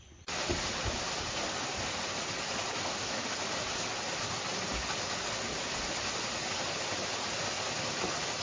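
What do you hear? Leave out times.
Small waterfall pouring into its plunge pool.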